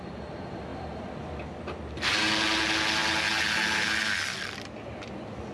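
Cordless power tool running in one steady burst of about two and a half seconds, starting sharply about one and a half seconds in and stopping sharply, as it backs out a Torx fender liner bolt.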